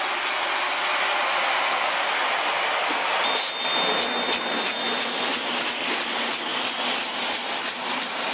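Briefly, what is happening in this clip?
Snack flow-wrap packing machinery running: a steady mechanical noise with high whining tones.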